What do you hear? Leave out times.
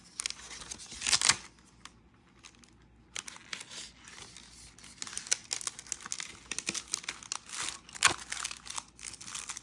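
Pages of spiral-bound workbooks being flipped and handled by hand: irregular paper rustling and crinkling.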